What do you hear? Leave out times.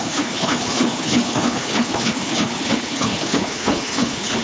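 Steam locomotive (BR Standard Class 4MT No. 75069) working a passenger train: regular exhaust beats over hissing steam.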